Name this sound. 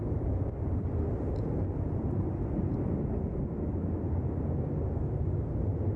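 jet engine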